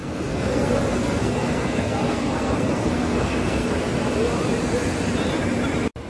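Ride-on floor-scrubbing machines running on a wet floor: a steady low motor hum over a constant wash of noise.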